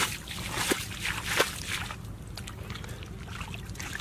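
Wet mud and muddy water sloshing and squelching as bare feet churn through it: a quick string of wet splashes for about two seconds, then quieter, scattered squelches as hands work through the mud.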